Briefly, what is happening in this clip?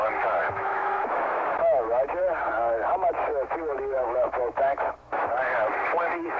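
Voices over a spacecraft-to-ground radio link.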